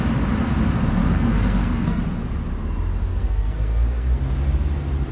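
A motor vehicle's engine droning nearby over a steady low rumble. Its pitch shifts lower partway through.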